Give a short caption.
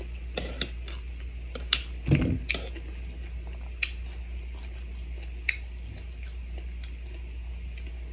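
Close-up chewing and crunching of unripe green mango slices with shrimp paste, with scattered small mouth and cutlery clicks over a steady low hum.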